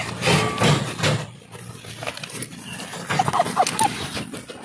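Several short, high animal squeaks, a quick cluster of them about three and a half seconds in, with noisy rustles through the first second or so.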